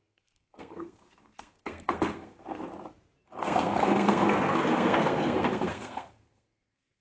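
Plastic toy police car handled and pushed back and forth, with scrapes and clicks, then rolling across a ridged sheet with a steady rattling whir for about three seconds before it stops.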